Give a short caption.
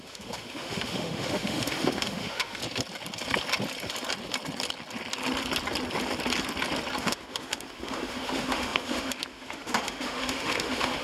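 Mountain bike ridden over rocky dirt singletrack: tyres crunching over gravel and loose stones, with the bike rattling constantly over the bumps.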